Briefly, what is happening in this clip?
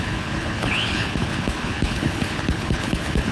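A stylus tapping and dragging on a tablet screen during handwriting: a string of light, irregular clicks over a faint steady hiss.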